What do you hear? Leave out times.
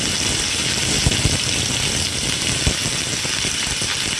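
Cumin seeds, chopped garlic and green chillies sizzling in hot oil in a frying pan, a steady frying hiss.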